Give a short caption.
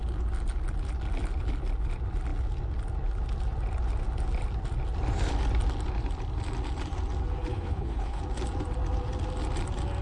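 Steady wind rush buffeting the microphone of a bicycle in motion, with tyre noise and scattered small clicks over the top.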